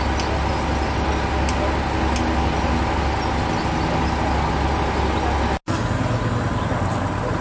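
Heavy diesel engines of a railway breakdown-crane train running steadily, a low rumble with a faint steady whine, with a few light metallic clicks in the first seconds. About six seconds in it cuts off abruptly and gives way to a different steady low hum.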